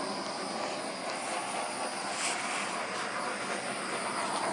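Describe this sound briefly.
Handheld gas torch flame hissing steadily as it is swept over fresh epoxy resin to pop air bubbles.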